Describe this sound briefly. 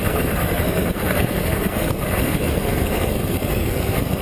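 BMW E36 328i's straight-six engine running hard on track, heard from outside the car over a steady rush of noise.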